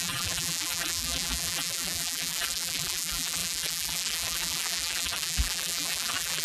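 Grass and brush fire burning: a dense crackle of sharp pops over a steady rushing hiss, with a low thump about five and a half seconds in.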